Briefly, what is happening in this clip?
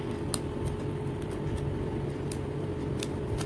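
A knife blade scraping around the edge of a cupcake inside a fluted metal baking tin, with scattered small metal clicks and taps, to loosen it for unmoulding. A steady low hum runs underneath.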